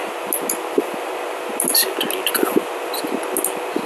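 Computer mouse clicking, a series of short, sharp clicks at irregular intervals, over a faint steady hum.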